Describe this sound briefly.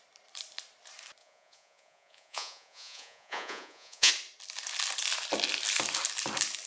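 Plastic wrapping on a multipack of Post-it notes being crinkled and torn open by hand.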